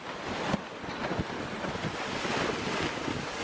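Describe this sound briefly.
Strong wind buffeting the microphone over the steady rush of the sea past a sailing catamaran, in about 18 to 20 knots of wind.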